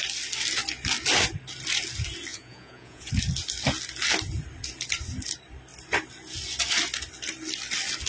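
Clear plastic packets of folded cotton saris crinkling and crackling as they are handled and shuffled, in irregular bursts with sharp crackles.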